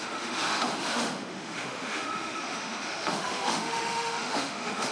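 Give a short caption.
Container freight train rolling past behind an ÖBB Taurus electric locomotive, 1116 070.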